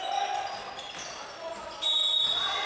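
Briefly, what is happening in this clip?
Live basketball game in an indoor gym: a ball bouncing on the wooden court, brief high sneaker squeaks a few times, and players' voices calling out, all echoing in a large hall.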